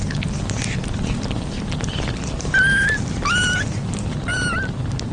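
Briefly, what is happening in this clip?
Mother cat purring steadily, with a day-old British Shorthair kitten giving short, high, thin mews.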